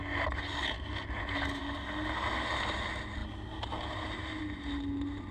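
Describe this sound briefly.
The hydraulic pump of a 1:8 scale RC Caterpillar 390D excavator whines steadily, its pitch dipping briefly now and then as the hydraulics take load.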